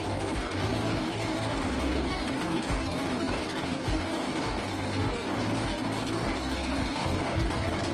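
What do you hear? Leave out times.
Stationary engine on a sugarcane-juice cart running steadily with an even, throbbing beat.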